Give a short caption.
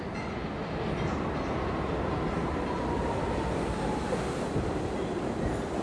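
New York City subway trains running through the station.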